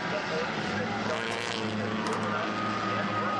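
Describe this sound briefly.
A field of four-cylinder Hornet-class dirt-track race cars running laps together, many engine notes overlapping and wavering in pitch as the cars speed up and lift around the oval.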